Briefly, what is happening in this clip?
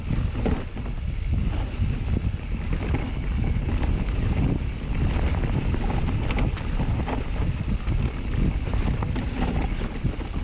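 Wind buffeting the microphone of a rider-mounted action camera on a fast mountain-bike descent, over the steady rumble of tyres on a dirt forest trail, with frequent clicks and rattles from the bike jolting over bumps.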